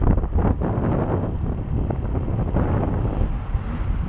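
Wind rushing over the microphone of a motorcycle-mounted camera while riding, over a low rumble of the motorcycle and its tyres on the road.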